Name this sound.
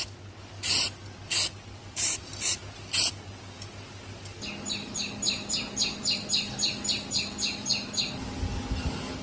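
spray can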